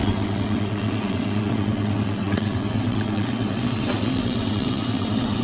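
Homebrewed stout pouring from a stout tap into a pint glass, pushed by 75/25 beer gas: a steady hiss with a faint low hum under it.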